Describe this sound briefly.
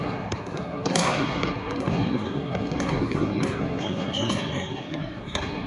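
Badminton rally sounds: a few sharp racket strikes on the shuttlecock, with brief shoe squeaks on the court floor.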